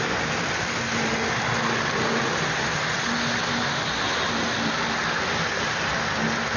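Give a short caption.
Two vintage Tri-ang model trains running on the layout's track: a steady rattling whir of wheels and small electric motors, with a faint hum that comes and goes.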